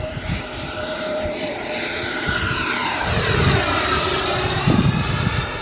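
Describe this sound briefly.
Freewing T-45 90mm electric ducted-fan RC jet making a low fly-by.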